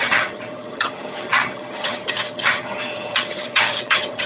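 A brush working Naval Jelly rust dissolver gel onto a rusted metal part: a series of short scratchy brush strokes, irregular, about one or two a second.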